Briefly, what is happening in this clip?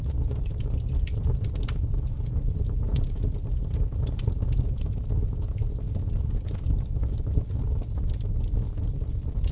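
Log campfire burning: a steady low rumble of flames with frequent sharp crackles and pops scattered throughout.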